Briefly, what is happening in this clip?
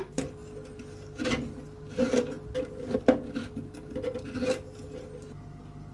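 Scattered light clicks and knocks from a rotary polarity-reversing switch on a control box being turned back and forth. Each reversal sends a pulse that steps an electric railway slave clock's two-coil movement on by a minute.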